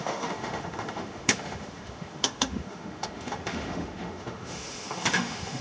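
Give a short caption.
Peckett saddle-tank steam locomotive moving slowly over the rails, with scattered sharp clanks and clicks from its wheels and wagons.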